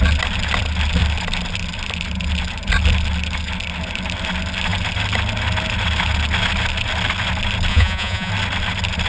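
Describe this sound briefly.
Mazda MX-5 Miata roadster driving with the top down: engine running at road speed under a low, uneven rumble of wind in the open cockpit, with a few brief knocks from the road or the car.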